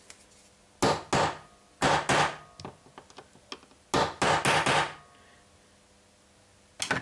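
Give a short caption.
Hammer tapping a tool seated in a stuck screw on a Hitachi angle grinder's gear housing to jar the screw loose. The taps come as sharp knocks in several short bursts, with pauses between them.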